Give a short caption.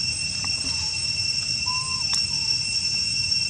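Steady, high-pitched drone of an insect chorus.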